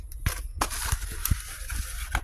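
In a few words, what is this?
microwave oven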